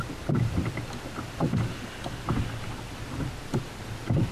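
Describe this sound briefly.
Choppy sea water slapping and sloshing against a plastic sit-on-top kayak's hull, in irregular low knocks and splashes.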